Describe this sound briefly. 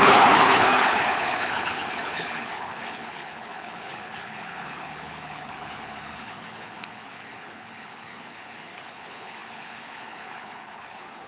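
Ram-chassis fire rescue truck driving past.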